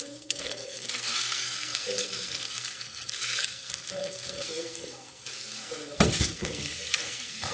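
Eggs frying in a nonstick frying pan, a steady sizzle. A sharp knock about six seconds in is the loudest sound, with a softer one near the end.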